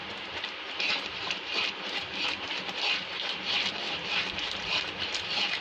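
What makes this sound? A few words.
spoon stirring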